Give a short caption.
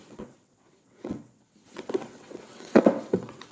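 A rigid cardboard gift box being handled by hand: it is turned, tapped and set down with a few soft knocks.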